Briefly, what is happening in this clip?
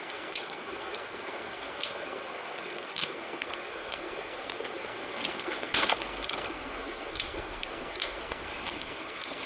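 Stream water running and splashing as banana-stem pieces are rinsed in a bamboo basket.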